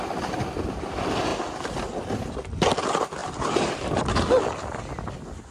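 Snowboard sliding and scraping over packed snow, with wind rushing on the microphone.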